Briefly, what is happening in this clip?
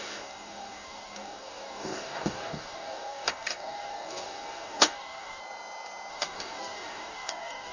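A few sharp metal clicks and knocks as the door and latch of a sheet-steel smoker cabinet are handled.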